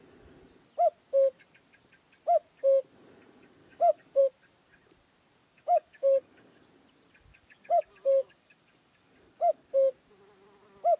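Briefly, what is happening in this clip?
Male common cuckoo (Cuculus canorus) singing its two-note "cu-coo".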